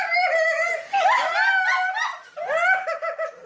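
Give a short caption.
Hard, high-pitched laughter in rising and falling squeals and giggles, from a woman whose mouth is held open by a cheek retractor.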